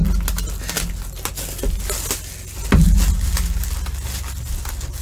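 A cardboard box of trading-card packs being handled and opened on a table: scattered clicks, taps and rustling, with two heavy thumps about three seconds apart.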